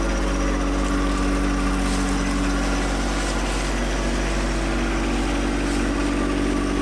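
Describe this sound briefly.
John Deere 1025R sub-compact tractor's three-cylinder diesel engine running steadily.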